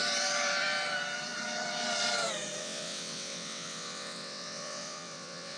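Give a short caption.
FPV freestyle quadcopter's motors and propellers whining, the pitch shifting with throttle.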